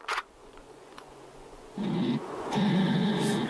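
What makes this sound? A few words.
insect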